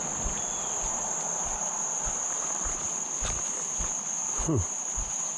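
A steady, high-pitched insect chorus, with soft, regular footsteps on a dirt path underneath. About four and a half seconds in, a brief louder sound drops quickly in pitch.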